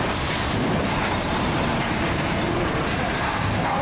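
Sugar-mill packing and palletizing machinery running, a loud steady mechanical din with no breaks.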